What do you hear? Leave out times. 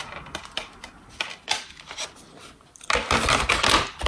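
Clear plastic CD jewel case being handled and opened by hand: scattered sharp plastic clicks and knocks.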